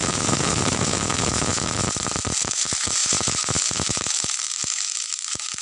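Water poured into a kadhai of hot oil tempered with mustard seeds and cumin: a loud hissing sizzle that dies away over a couple of seconds into scattered crackling pops, growing sparser as the oil and water settle.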